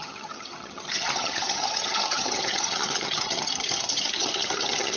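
Hot curds and whey pouring from a pot into a cheesecloth-lined strainer, a splashing stream of liquid that grows stronger about a second in.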